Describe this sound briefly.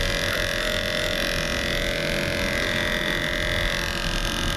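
Electric dog-grooming clippers running with a steady hum as they shave off a matted coat down to the skin.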